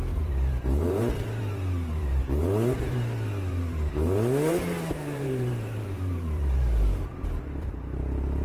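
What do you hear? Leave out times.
Turbocharged 2005 Mazda RX-8's two-rotor rotary engine idling steadily through its exhaust.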